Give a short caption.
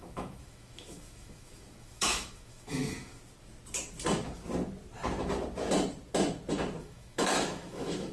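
Vice grips clamping and working the dented top panel of a tumble dryer against a wooden block: an irregular run of clicks and knocks.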